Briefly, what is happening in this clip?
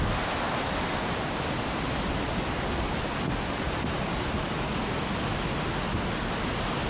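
Yudaki waterfall rushing steadily as white water pours down a long rocky slope.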